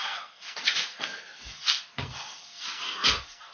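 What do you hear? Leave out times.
Burpees on a concrete floor: hands and trainers landing and scuffing.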